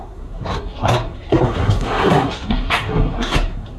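Scissors cutting the packing tape on a cardboard shipping box: a few quiet, sharp snips with scraping and rustling of tape and cardboard between them.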